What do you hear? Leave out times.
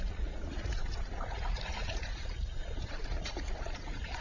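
Kayak paddles dipping and splashing in river water, with trickling drips off the blades, over a low rumble.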